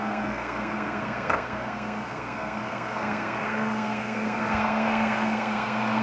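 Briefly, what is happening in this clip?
Britânia BLQ1350 Turbo Inox 1200 W six-blade blender running continuously, blending carrot cake batter of oil, eggs, carrot and sugar. Its motor pitch rises slightly.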